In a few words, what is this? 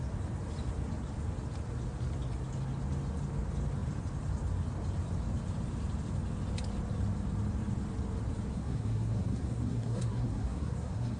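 scissors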